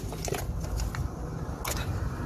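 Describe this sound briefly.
Gloved hands handling a removed CV joint and its rubber gaiter: scattered small clicks and rustles of metal and rubber.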